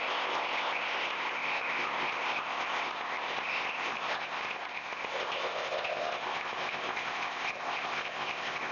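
A large audience applauding, dense and steady clapping with a few voices calling out through it.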